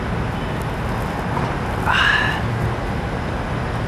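Steady low rumble of traffic from a nearby main street, with a brief high squeak about two seconds in.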